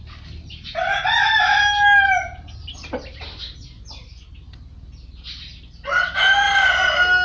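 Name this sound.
rooster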